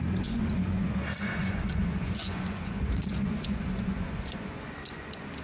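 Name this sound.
socket ratchet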